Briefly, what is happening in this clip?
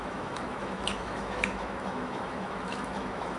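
Close-miked eating sounds of a man eating mutton curry and rice by hand.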